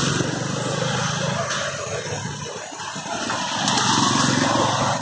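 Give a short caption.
Motorcycle and car engines passing on a road.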